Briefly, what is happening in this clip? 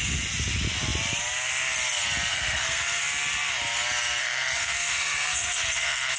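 Brush cutter's small two-stroke engine running while cutting grass.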